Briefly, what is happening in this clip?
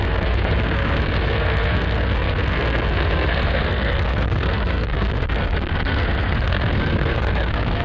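An Antonov An-2 biplane's nine-cylinder radial piston engine running steadily close by, loud and unchanging.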